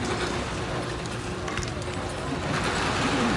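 Indistinct chatter of many people in a large indoor hall, overlapping voices with no single clear speaker, with a few light knocks and a faint steady hum underneath.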